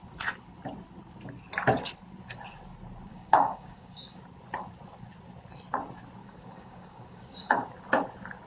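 A black slotted spatula stirring chicken pieces in thick ketchup sauce in a white pan: irregular scrapes and knocks against the pan about once a second, the loudest about three and a half seconds in, over a low steady hum.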